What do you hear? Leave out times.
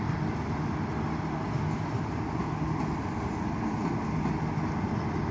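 Chinese 25G passenger coaches rolling slowly past as the train arrives at the station: a steady rumble of wheels on rail, with high-pitched wheel squeals coming and going.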